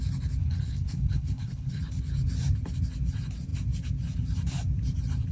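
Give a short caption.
Wooden pencil writing on a paper workbook page: faint, irregular scratching strokes, over a low steady background hum.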